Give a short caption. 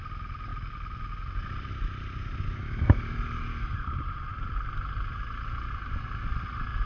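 BMW R 1200 GS LC motorcycle's liquid-cooled boxer twin running steadily while riding on a gravel track, with rumbling wind on the microphone.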